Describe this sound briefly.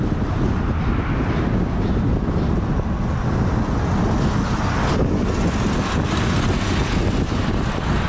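Steady wind rumble on the microphone of a camera riding on a moving vehicle, mixed with road and traffic noise.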